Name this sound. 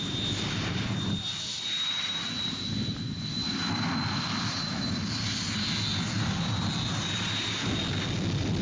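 jet engine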